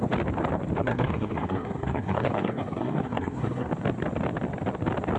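Wind buffeting the microphone of a moving camera: a loud, steady, fluttering rumble.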